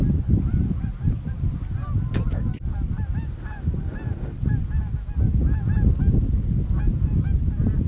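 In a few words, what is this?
goose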